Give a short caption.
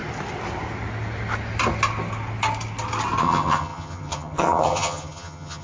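The removed stock exhaust of a 2020 Honda Accord, a steel pipe with resonator and two rear mufflers, clanking and scraping on asphalt as it is lifted and dragged. There are several metal knocks.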